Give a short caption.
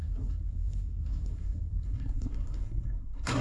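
A hand pop-rivet tool snapping rivets into an aluminium shower frame, sharp single clicks.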